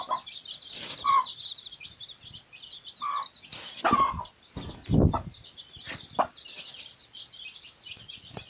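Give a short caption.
Aseel chicks peeping steadily and high-pitched.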